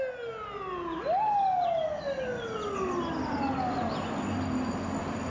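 Fire truck siren wailing: a long falling tone, pushed quickly back up about a second in, then sliding slowly down again and fading out.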